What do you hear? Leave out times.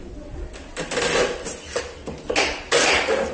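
A hand file rasping in short repeated strokes along the overhanging edge of freshly glued high-pressure laminate (Formica), filing the excess flush with the panel.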